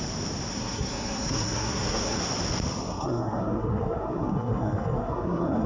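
Whitewater of a steep creek rapid rushing loudly around a kayak, heard close from the boat, with buffeting on the microphone.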